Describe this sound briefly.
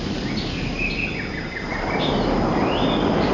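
Outdoor ambience.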